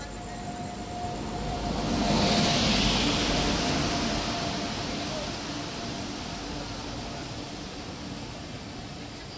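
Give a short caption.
Indian Railways passenger train with LHB coaches arriving, with no horn.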